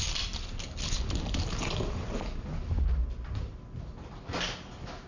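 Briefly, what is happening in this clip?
Keys jangling together with a bag and clothes rustling as someone gathers their things and walks off.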